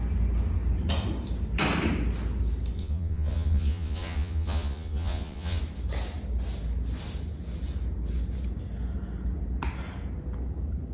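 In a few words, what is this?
camera shutter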